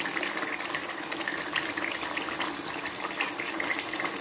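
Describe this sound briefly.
Beef pasanda gravy simmering in a non-stick wok: a steady crackle of small bubbles popping.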